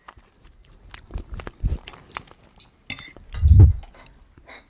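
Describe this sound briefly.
Close-up clicks, scrapes and clinks of metal cutlery on a plate of spaghetti in tomato sauce, sparse and irregular.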